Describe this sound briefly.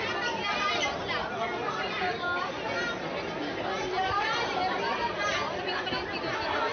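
Crowd chatter: many voices talking over one another at a steady level, with no single voice standing out.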